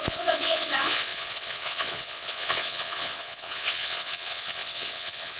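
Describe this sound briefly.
Cauliflower florets frying in hot oil in a kadai, a steady sizzle, with a wooden spatula stirring them around the pan.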